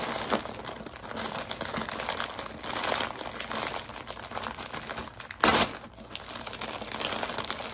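Plastic poly mailer bag crinkling as it is handled and pulled open, with one short, louder crackle about five and a half seconds in.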